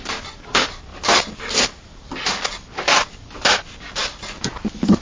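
Short, irregular scraping and rustling of hands working on the inside of a car's trunk lid, with a couple of soft knocks near the end.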